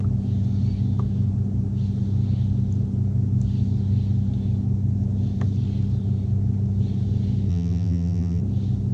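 A steady low mechanical hum, engine-like, with a few faint light clicks scattered through it.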